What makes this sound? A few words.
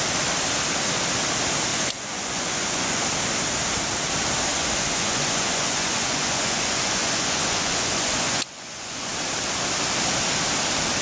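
floodwater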